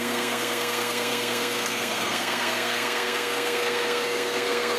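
Ridgid 14-inch bandsaw running with no cut, a steady whir with a constant hum. It runs with little vibration and fairly quietly, its blade held in Cool Blocks guides.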